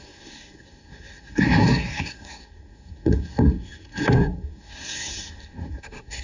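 A thin wooden sign board handled on dusty wooden floorboards: a scrape about one and a half seconds in as it is picked up, then three sharp wooden knocks as it is flipped over and set down, the last the loudest, followed by a few light taps.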